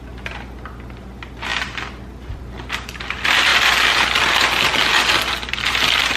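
A spatula scraping thick batter out of a glass mixing bowl with a few light clicks. About three and a half seconds in, parchment paper starts crinkling loudly and keeps rustling as its edges are gripped and pressed in a baking dish.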